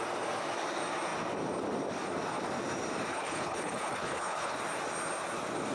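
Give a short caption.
ATR 42-600's twin Pratt & Whitney Canada PW127M turboprops at takeoff power during the takeoff roll: a loud, steady engine and propeller drone.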